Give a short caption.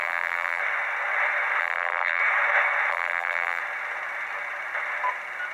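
uBitx HF transceiver's receiver in LSB, putting out a steady hiss of band noise and static through its speaker as it is tuned down from about 3 MHz to 2.5 MHz. The noise grows gradually fainter as the tuning moves down toward the cutoff of the newly fitted broadcast-band high-pass filter.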